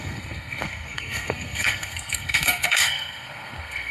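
Metal chains and hooks of a swing-set trapeze bar clinking in a few sharp clicks as a child's weight swings onto it, the clicks bunched in the second half.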